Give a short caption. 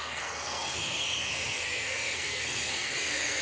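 Steady rushing engine noise of passing traffic.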